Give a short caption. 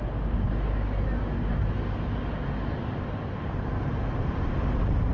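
Steady low rumble of downtown city noise, rising and falling gently, with no sharp events.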